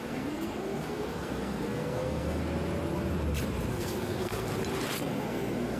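Iveco Crossway LE CNG city bus idling at a stop, its natural-gas engine running steadily. A pitched tone over it rises slowly for about three seconds, drops, then holds level, and a few short hissing or clicking noises come between about three and five seconds in.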